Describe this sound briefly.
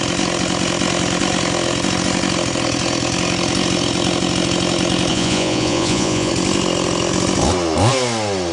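Stihl 026 Magnum two-stroke chainsaw running with no cut.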